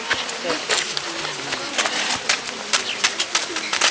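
Boys' voices in the background with a bird cooing, and a few sharp knocks of a football being kicked on a dirt road. The loudest knock comes about two and a half seconds in.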